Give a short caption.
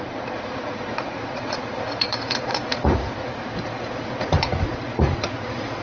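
Scattered metal clicks and knocks of a pipe wrench being adjusted and turned on the fuel elbow fitting of a Marvel Schebler carburetor while it is tightened.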